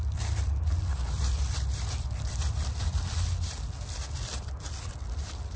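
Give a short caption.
Rustling and crinkling as soil is gathered by hand to pack around a branch being air-layered, over a steady low rumble.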